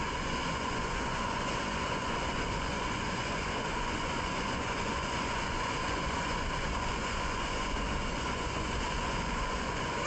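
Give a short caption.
Steady roar of big-water whitewater rapids rushing around a kayak, heard close from a camera on the boat, with splashing as waves break over the deck.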